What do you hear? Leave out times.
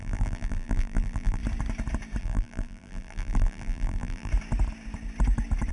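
Motorcycle engine running at low, fairly steady revs while the bike rides over a loose stony gravel track, with constant knocking and rattling from the rough surface and a deep rumble underneath.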